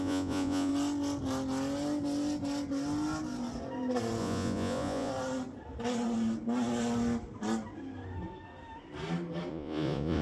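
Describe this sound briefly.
Drift car's engine held at high revs through a slide, over the hiss of sliding tyres.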